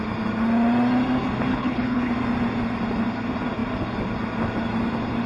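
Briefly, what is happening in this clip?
Motorcycle engine under way, heard from on the bike.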